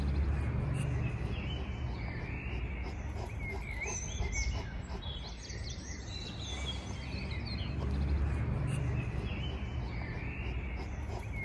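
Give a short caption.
Songbirds singing as they wake before dawn.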